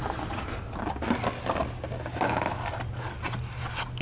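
Clear plastic blister packaging crinkling and clicking as an action figure is pulled out of it by hand: scattered short crackles, with a sharp click near the end.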